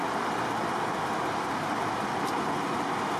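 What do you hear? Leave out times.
Steady rush of highway traffic, tyres on the pavement, without a single vehicle standing out.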